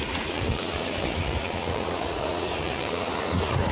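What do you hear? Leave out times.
Steady rush of water from an outlet pipe splashing onto a pond's surface.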